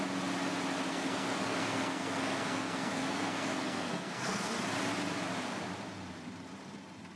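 1966 Chrysler 300's 383 cubic inch big-block V8 running steadily. About four and a half seconds in its note shifts, and it settles to a quieter idle.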